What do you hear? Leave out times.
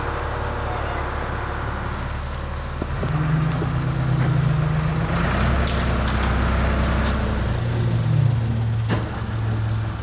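Backhoe engine running, its pitch rising and falling again and again as the bucket digs and lifts, with occasional knocks of the bucket and dirt.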